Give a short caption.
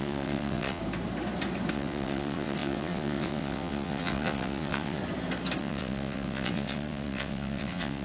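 JCB backhoe loader's diesel engine running steadily.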